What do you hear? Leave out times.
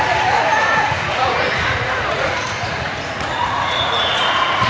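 Indoor volleyball match in a large echoing sports hall: many overlapping voices of players and spectators, with the thuds of the volleyball being hit and bouncing on the court.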